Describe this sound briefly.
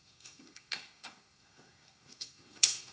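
Pocket knife blade cutting across the grain of a southern yellow pine stick in short, separate strokes, each a brief crisp scrape.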